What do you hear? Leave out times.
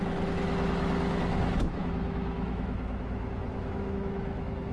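Kenworth rollback tow truck's diesel engine running as the truck pulls up and stops.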